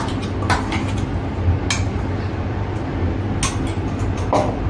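A spoon clinking and tapping against a bowl, with about five sharp clinks spread over a few seconds, as ground spice paste is scraped off it into marinating mutton.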